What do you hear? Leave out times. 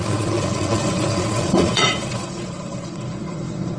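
Chicken, prawns and vegetables cooking in a stainless steel pot, stirred with a silicone spoon over a steady low background.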